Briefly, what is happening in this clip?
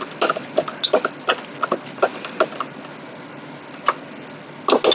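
Small Phillips screwdriver driving screws into the plastic arm and gripper housing of an Omnibot 5402 toy robot.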